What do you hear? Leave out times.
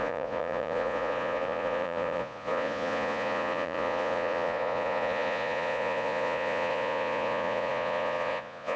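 Tatra 813 eight-wheel trial truck's diesel engine running hard under full load as it climbs a steep slope, revs dipping briefly a few times and picking straight back up.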